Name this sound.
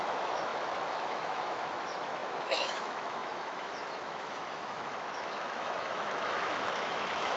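outdoor ambience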